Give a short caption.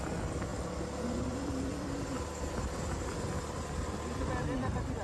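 Small motorcycle engine running steadily while riding, with wind noise on the microphone.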